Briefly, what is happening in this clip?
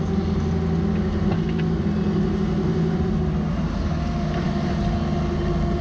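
Cat 305.5E mini excavator's diesel engine running steadily while it digs, heard from the operator's seat, its note shifting a little as the hydraulics take load. There are a few scattered knocks from the bucket working in rocky soil.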